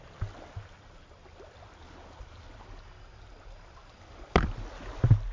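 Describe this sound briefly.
Water trickling and lapping in an alligator pool.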